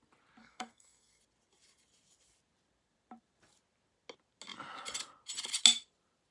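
Handling noise from a Dyson brush bar being worked on: a few light clicks, then about a second and a half of scraping and rubbing as a steel rod moves through the bar's end bearing and plastic end cap, ending in a sharp click.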